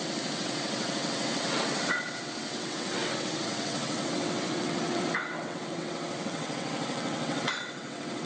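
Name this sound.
deburring machine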